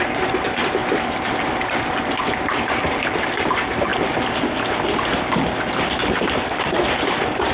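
Saint Bernard puppies moving about on a hard floor: scattered light clicks and patter of claws, with a few short, soft puppy vocal sounds about five and a half to six and a half seconds in.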